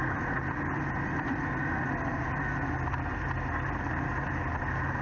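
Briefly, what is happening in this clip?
Dirt late model race car's engine idling steadily, with no revving.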